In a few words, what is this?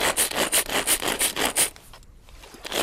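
blender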